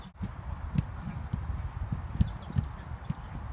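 Footballs being struck in a close passing drill on grass: faint, irregular dull thuds a few times a second, with faint short high chirps in the background.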